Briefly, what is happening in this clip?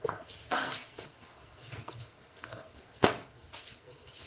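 Scattered light knocks and clatters of plastic toys on a tiled floor as a child tosses a plastic ring, with scuffs of slippered footsteps.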